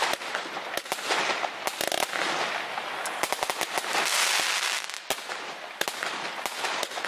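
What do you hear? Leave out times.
WECO Dynasty firework battery firing: a rapid, continuous run of sharp launch and burst bangs.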